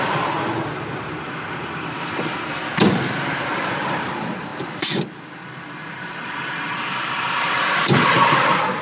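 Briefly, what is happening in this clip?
Roadmaster Even Brake 9400 portable supplemental brake unit running a test cycle.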